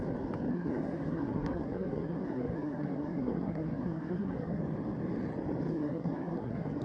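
Vevor 12 kg propane melting furnace running with a steady low rushing noise from its burner, with a few faint ticks as an aluminum can is pushed down into the hot crucible.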